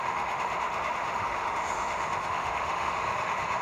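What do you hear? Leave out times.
Model freight train moving slowly along the yard track: a steady mechanical whir and clatter from the model locomotive and its cars rolling on the rails.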